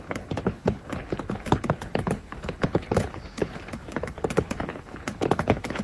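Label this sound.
tapping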